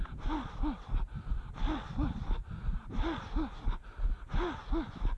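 Runner's heavy rhythmic breathing: voiced, panting exhalations in quick pairs about every second and a half, with the steady thuds of his footfalls between them.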